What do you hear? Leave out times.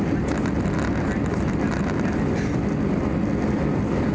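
Airbus A320-200 cabin noise during the climb after takeoff: the engines and the rush of air over the fuselage make a steady, deep, even rumble heard from a window seat inside the cabin.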